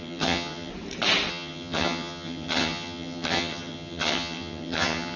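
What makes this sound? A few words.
marching footsteps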